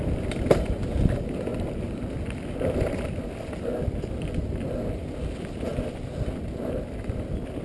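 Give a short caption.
Mountain bike descending a rough dirt trail, heard from a helmet-mounted camera: a constant low rumble of tyres on dirt and the bike rattling over bumps.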